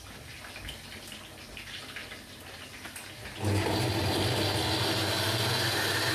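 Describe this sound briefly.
A countertop blender puréeing onions and tomatoes.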